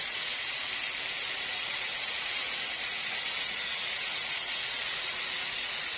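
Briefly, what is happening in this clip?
Sawmill band saw running and ripping through a beam of old Javanese heartwood timber: a steady, loud, high-pitched hiss and whine of the blade in the cut.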